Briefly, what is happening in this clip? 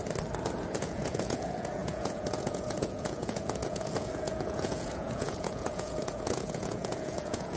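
Packed stadium crowd of football supporters singing a chant together, with rapid crackling and popping of fireworks and flares throughout.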